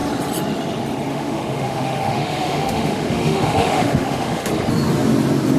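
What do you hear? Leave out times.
Angle grinder with a cut-off disc spinning down after a cut.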